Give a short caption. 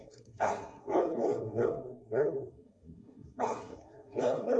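Shelter dogs barking again and again, first in long overlapping runs.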